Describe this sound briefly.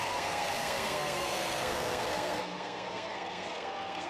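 Drag race cars running with a steady engine drone.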